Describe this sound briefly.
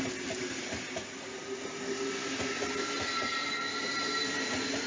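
PKP Intercity ED250 Pendolino electric train moving along the platform: wheels clattering over the rail joints, with electric motor whine rising in pitch as it gathers speed.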